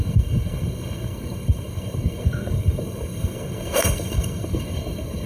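A golf iron striking a ball off turf: one sharp crack about three and a half seconds in. Gusty low rumbling of wind on the microphone runs underneath.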